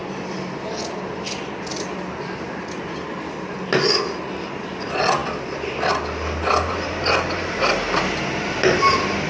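Scissors snipping through cotton dress fabric: a run of short crisp snips, starting about three and a half seconds in and going on at roughly one a second.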